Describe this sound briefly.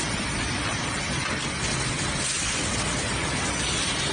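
Automatic cable coiling and tying machine running over a steady hum of factory noise.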